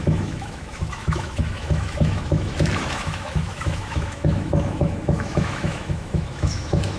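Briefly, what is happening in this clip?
Small lake waves lapping against the shore: a quick, uneven run of soft low slaps and splashes.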